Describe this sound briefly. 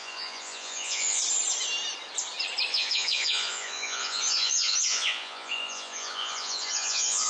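Wet squelching and crackly rustling of hands mixing marinade into raw chicken pieces and sliced potatoes on baking paper, coming in short irregular bouts.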